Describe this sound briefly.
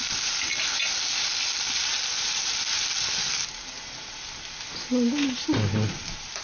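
Chicken combs and onion frying in a pan.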